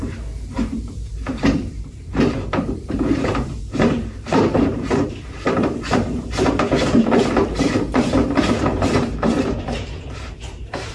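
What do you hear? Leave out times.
A DI filter sump being screwed by hand onto its housing on a water-filter cart.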